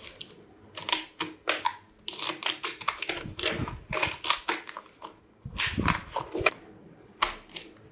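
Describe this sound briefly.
Small magnetic balls clicking and clattering in irregular runs as strands of them are snapped together and pressed around a paper tube by hand. A few dull thumps come from the handling.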